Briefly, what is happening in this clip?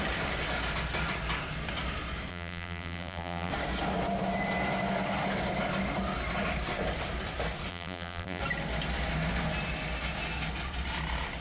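Loaded coal train's hopper cars rolling slowly past: a steady rumble of wheels on rail with scattered clicks.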